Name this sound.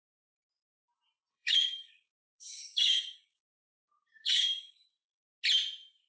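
budgerigar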